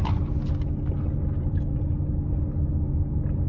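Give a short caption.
Steady low hum of a car idling, heard from inside the cabin.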